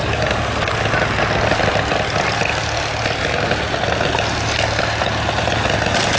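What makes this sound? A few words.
aircraft engine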